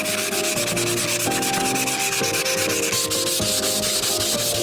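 Sandpaper rubbed by hand over an old wooden windowsill in rapid, even back-and-forth strokes, a steady scratchy rasp.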